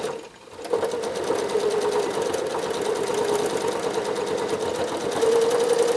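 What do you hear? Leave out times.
Janome Horizon 7700 sewing machine running at stitching speed for free-motion quilting, its hum wavering slightly in pitch.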